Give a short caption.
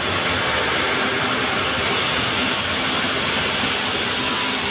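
Large water-cooled circular saw blade of a stone block-cutting machine grinding through a silver grey granite block: a steady hiss of blade on stone and spraying water.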